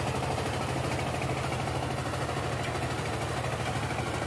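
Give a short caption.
Single-cylinder diesel engine of a two-wheel power tiller running steadily under load as the tiller works through a flooded paddy field.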